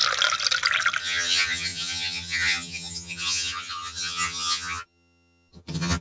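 Liquor poured into a round glass infusion jar packed with mulberries, fruit and rock sugar: a steady splashing trickle that stops about four and a half seconds in. Two brief noises follow near the end.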